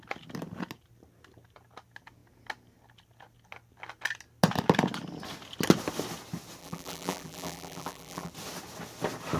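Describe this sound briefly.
Hands handling a plastic robot toy.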